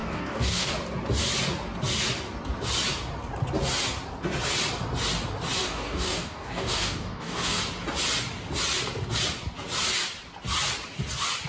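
Small hand brush sweeping across a fleece cage liner in quick, even scratchy strokes, about two a second, stopping just before the end.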